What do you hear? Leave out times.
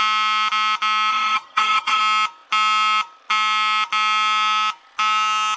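Notifier 34-24 mechanical fire alarm horn sounding an irregular, jumbled pattern of short and longer blasts, broken by stretches of rougher unpitched buzzing. It is being pulsed by three coded pull stations at once, so their codes overlap and no single code can be read, sounding totally random.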